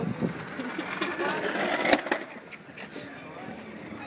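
Skateboard wheels rolling over asphalt as a small dog pushes and rides the board, with one sharp clack about halfway through. People talk around it.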